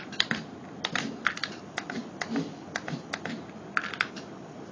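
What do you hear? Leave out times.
Rapid, irregular small clicks and ticks, like plastic tapping, going on throughout.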